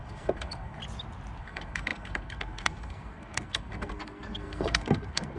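Scattered light clicks and knocks of gear being handled in a plastic kayak, over faint water noise. A faint steady hum comes in about four seconds in.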